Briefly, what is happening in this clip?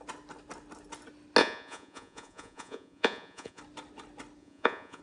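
Chef's knife chopping fresh cilantro on a wooden cutting board: runs of quick knocks of the blade on the wood.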